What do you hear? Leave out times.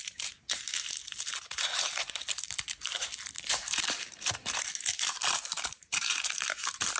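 Foil candy wrapper crinkling and tearing as it is peeled open by hand, a dense, crisp crackle.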